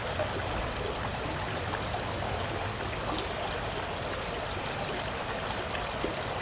Nova Gorica, Slovenija, Bazen - Voda Brez Plavalca
Nova Gorica, Slovenia